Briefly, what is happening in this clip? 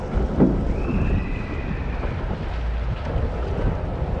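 Log flume boat riding along its water trough: a steady rushing of flowing water and a low rumble, with wind buffeting the microphone.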